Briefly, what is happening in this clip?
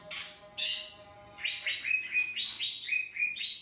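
White-rumped shama and greater green leafbird giving kretekan: harsh, rapid rattling calls in repeated trains of fast clicking notes, mixed with short whistled phrases.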